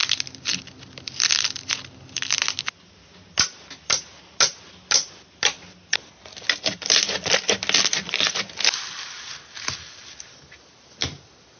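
Slime being squeezed and poked by hand, making crackling and sharp popping clicks. The clicks come thick at first, then as separate pops about twice a second, bunch up again, and thin out to a soft hiss near the end.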